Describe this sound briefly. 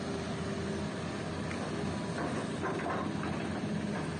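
Hitachi hydraulic excavator's diesel engine and hydraulics running steadily while loading sand into a dump truck, with a few sharp knocks as the bucket works.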